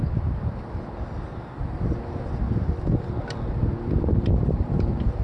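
Wind buffeting the microphone outdoors: an uneven, gusting low rumble, with a couple of faint light ticks about three and four seconds in.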